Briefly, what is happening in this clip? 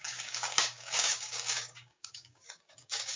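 Wrapping crinkling and rustling as a gift-wrapped sticker pack is unwrapped and handled, in irregular stretches of crackle.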